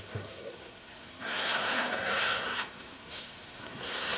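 A pen rubbing across paper in two long drawn strokes, each lasting about a second and a half. The second stroke starts about four seconds in.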